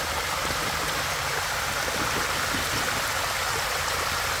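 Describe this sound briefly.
Small waterfall rushing steadily over rock.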